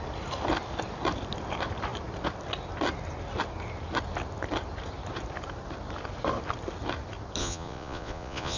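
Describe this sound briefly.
Chewing and crunching of a mouthful of stir-fried sea kale, close to a clip-on microphone, with irregular light clicks of a spoon and fork against the plate.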